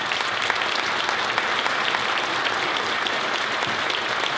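Audience applauding: many people clapping at once, starting suddenly and holding steady and loud.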